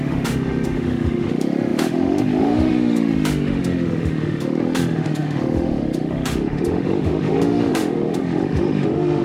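Motorcycle engine revving up and down repeatedly as the bike is ridden, its pitch rising and falling in long sweeps. Sharp clicks come at even intervals about every second and a half.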